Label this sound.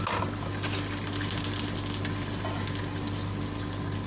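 kitchen utensils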